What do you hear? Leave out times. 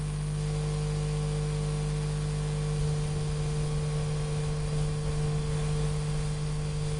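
Steady electrical hum at a fixed low pitch, with a faint high whine above it and no change.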